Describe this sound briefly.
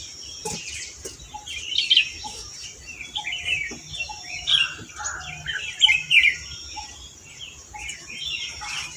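Small birds chirping and calling in many short, high notes over a steady high-pitched hiss.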